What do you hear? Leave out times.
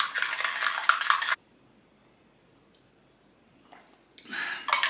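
A spoon clinks rapidly against a glass as powdered greens are stirred into water by hand.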